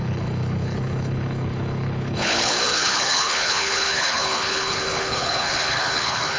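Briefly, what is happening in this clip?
Drag-racing motorcycle engine running at a steady low note.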